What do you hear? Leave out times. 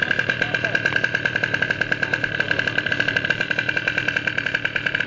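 Malaguti F12 scooter's tuned two-stroke engine.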